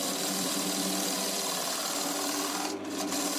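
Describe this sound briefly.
Wood lathe running with a steady hum while a turning tool cuts the spinning ash, a hissing cut that stops briefly several times as the tool lifts off, here taking away the bowl's foot on the jam chuck.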